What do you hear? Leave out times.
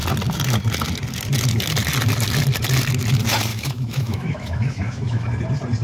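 Loose steel wheel-bearing parts (ball cages, races and bearing shells) knocked together and set down on a rubber mat, giving a few sharp metallic clinks.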